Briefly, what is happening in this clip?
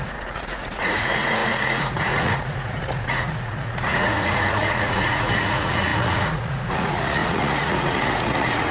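Badland 12,000 lb electric winch pulling a big log, its motor running in bursts over a steady truck engine.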